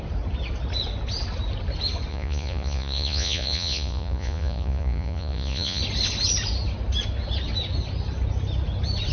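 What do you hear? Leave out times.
Small birds chirping in the woodland, with short high calls scattered and repeating, over a steady low background rumble.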